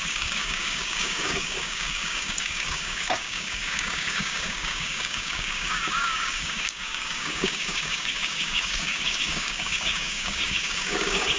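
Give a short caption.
Open log fire burning under an iron flatbread pan.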